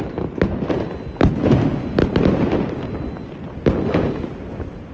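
Fireworks display: about half a dozen sharp bangs of shells bursting at irregular intervals, including a close pair a little after two seconds. Each bang trails off in a rolling echo.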